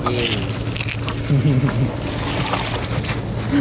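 A wet gill net is being hauled over the side of a small wooden boat, with water dripping and sloshing off it, under people's voices. A steady low hum runs underneath.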